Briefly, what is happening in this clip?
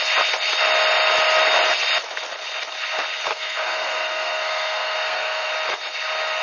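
Arc welding on the steel trommel drum.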